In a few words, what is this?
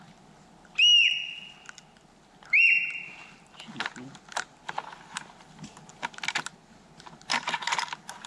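deer call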